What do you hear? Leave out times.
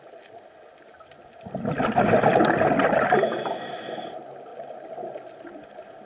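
A scuba diver breathing through a regulator underwater.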